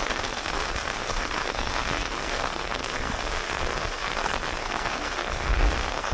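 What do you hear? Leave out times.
Steady rain falling on flooded rice paddies and a wet country road: an even, dense hiss of countless drops.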